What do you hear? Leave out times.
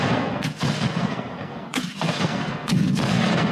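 Civil War-style muzzle-loading field cannons firing in turn.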